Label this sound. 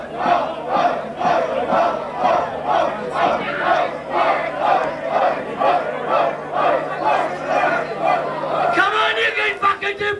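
crowd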